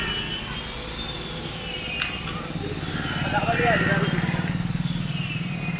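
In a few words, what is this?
motorcycle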